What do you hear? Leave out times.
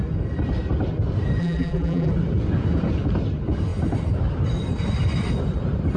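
GB Railfreight Class 66 diesel locomotive, with its two-stroke EMD diesel engine, passing close by. Its freight wagons follow, the wheels squealing against the rails.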